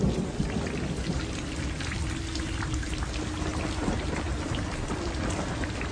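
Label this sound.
rain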